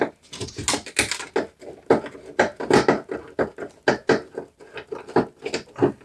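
Irregular small clicks and taps, several a second, of a screwdriver and hands working on a 1971 Mustang's plastic instrument cluster housing as parts are worked loose.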